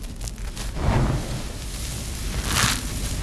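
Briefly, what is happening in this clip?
Hands scooping and squeezing a heap of dry crumbled soap, the crumbs crunching and rustling steadily, with sharper crunches now and then as handfuls are pressed into balls.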